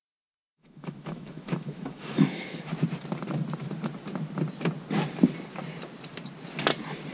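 Irregular light knocks, creaks and rustling as a Volkswagen Golf Mk1 cabriolet's rear window is pushed out of its soft-top frame from inside the car. The sound begins after about a second of silence.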